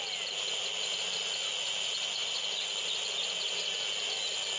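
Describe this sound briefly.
Nature ambience of insects droning steadily at a high pitch.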